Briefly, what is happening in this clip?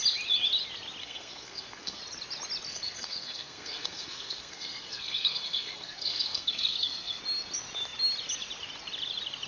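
Several wild songbirds singing and chirping together, a busy mix of high trills and twitters.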